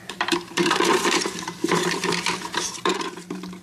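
Small plastic lids and containers handled and knocked together: a busy run of clicks, taps and rustles that dies away just before the end.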